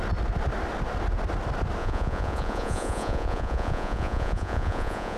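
Wind buffeting a phone microphone held at a moving car's window, over the low rumble of the car driving; it dies down near the end.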